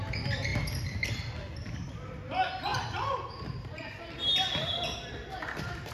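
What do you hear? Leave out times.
Basketball being dribbled on a hardwood gym floor, with players' running footsteps and shouted calls, echoing in a large gym.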